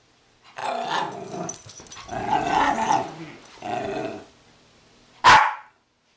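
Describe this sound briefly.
Rat terriers at play.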